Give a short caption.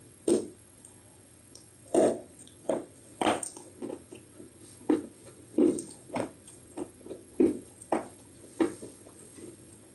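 Dried edible clay being bitten and chewed.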